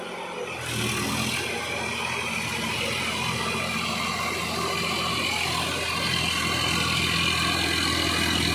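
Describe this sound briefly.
Sonalika DI 745 III tractor's diesel engine running steadily under load, driving a rotavator through wet paddy mud.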